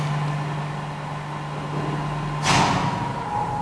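Old Kone traction elevator running in its shaft with a steady low hum that stops about two-thirds of the way in with a loud clunk as the car halts at the landing.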